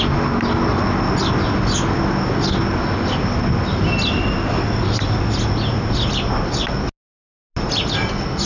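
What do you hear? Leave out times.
Many small birds chirping, short high chirps coming thick and fast over a steady high-pitched whine.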